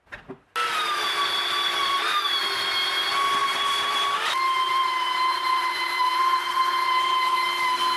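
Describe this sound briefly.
A few knocks and handling clatter.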